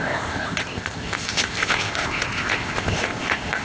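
A small child's quick, uneven footsteps on a brick-paved path: a run of sharp slaps, about three a second, starting about a second in.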